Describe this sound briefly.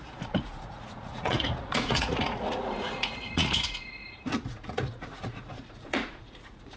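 Hard plastic clicks and knocks as the cup-holder dash panel of a golf cart is worked loose and pulled out by hand.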